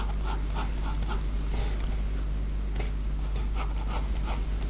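Pencil sketching on sketchbook paper: quick scratchy strokes, several a second, in runs with a short pause around the middle. A steady low electrical hum lies underneath.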